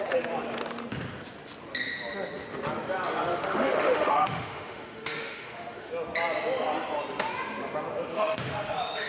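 A basketball bouncing on a hardwood gym floor, with several short, high sneaker squeaks and people's voices.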